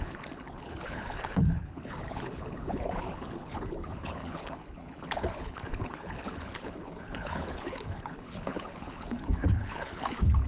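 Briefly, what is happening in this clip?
Kayak paddling: the paddle dipping, splashing and dripping with each stroke, with scattered clicks and a few louder thumps.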